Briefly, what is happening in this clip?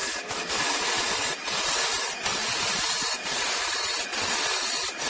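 A cutting tool or abrasive scraping against red incense wood spinning on a wood lathe, making a steady rough hiss broken by frequent irregular clicks.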